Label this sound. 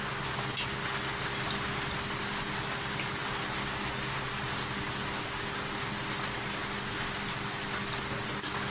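room noise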